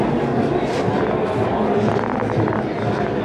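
Steady background chatter of many voices in a large room, with a short run of sharp clicks about two seconds in.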